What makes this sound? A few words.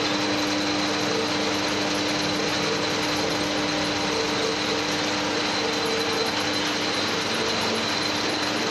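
hammer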